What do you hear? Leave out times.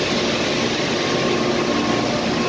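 Plastic sheet extrusion line running: a loud, steady machine drone of motors and blowers with several steady hums in it, its upper hiss swelling and easing now and then.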